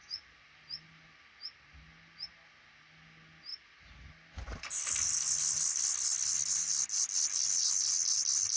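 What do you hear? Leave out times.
Black redstart nestlings begging.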